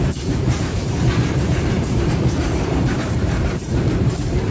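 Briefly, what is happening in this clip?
Freight train's covered goods wagons rolling past at close range.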